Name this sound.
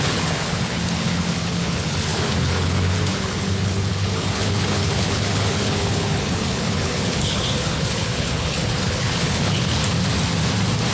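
rain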